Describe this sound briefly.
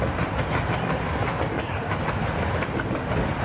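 Steady running noise of a miniature park train's cars rolling along the track, heard from aboard the moving train.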